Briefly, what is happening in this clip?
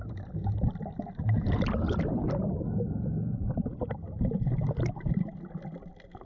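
Diver breathing underwater through a Blu3 Nomad surface-supplied regulator.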